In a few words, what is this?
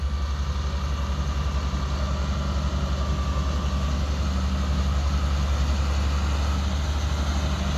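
tractor engine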